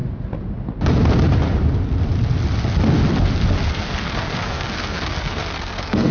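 Fireworks display: a loud burst about half a second in, followed by a dense crackling hiss from the exploding shells that lasts several seconds, then another burst near the end.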